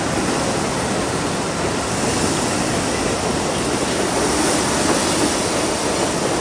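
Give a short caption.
R32 stainless-steel subway train passing through a station at speed without stopping.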